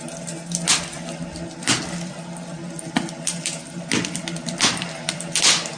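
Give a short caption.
Wood fire crackling and popping in a wood-burning stove.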